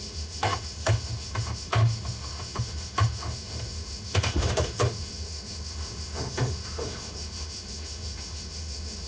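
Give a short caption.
Dishes and cutlery clinking, knocking and scraping on and off as someone starts washing up by hand. A steady high hiss runs underneath throughout.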